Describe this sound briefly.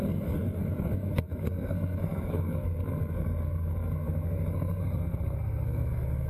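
A motorcycle riding along at a steady cruising speed: engine running evenly under a heavy rush of wind noise.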